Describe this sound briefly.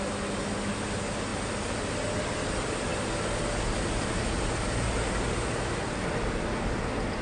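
Steady engine and road noise inside a moving KSRTC bus cabin.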